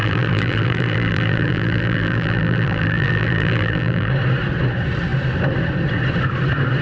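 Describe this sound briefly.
Race vehicle engine running steadily under power, a loud continuous drone with a high whine that wavers up and down.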